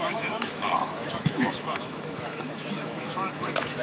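Voices of rugby players calling across a training pitch, with two sharp knocks: one about half a second in and one near the end.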